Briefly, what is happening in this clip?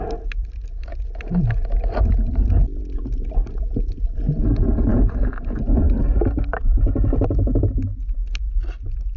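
Underwater sound heard through a camera housing: a muffled, low rumble of moving water that swells and fades, with gurgling and many scattered sharp clicks and knocks.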